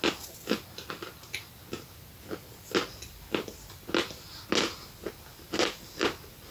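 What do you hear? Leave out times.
A large chunk of Stary Oskol natural chalk being bitten and chewed, giving about a dozen sharp, irregularly spaced crunches.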